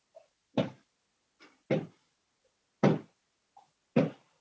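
Feet landing on a floor from squat jumps: four thuds about a second apart.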